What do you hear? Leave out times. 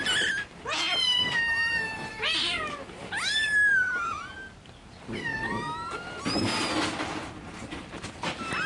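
Young Scottish Fold kittens mewing over and over.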